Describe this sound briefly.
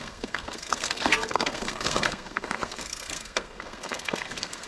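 Bicycle rolling down a rough track: tyres crunching over the ground and the bike rattling with many small clicks.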